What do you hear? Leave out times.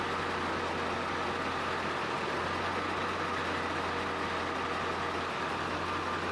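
Ford F-350 Super Duty's 7.3 L Power Stroke turbo-diesel V8 idling steadily right after start-up.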